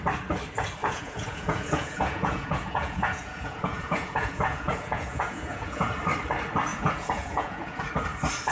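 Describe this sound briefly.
Passenger coaches of the Millat Express passing close by at speed, their wheels clattering over the rail joints in a fast, continuous clickety-clack over a steady rushing noise.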